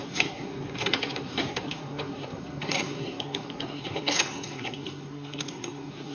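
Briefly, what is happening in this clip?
Long-shafted hand driver with a reverse Torx E7 socket clicking and rattling irregularly as it backs out the reverse-threaded window-clamp bolt inside a car door, over a steady low hum.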